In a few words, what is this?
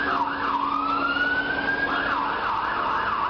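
siren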